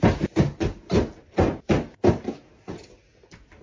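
Cardboard parcel boxes being set down one on top of another: a quick run of about eight dull thuds in under three seconds, then a few faint taps near the end.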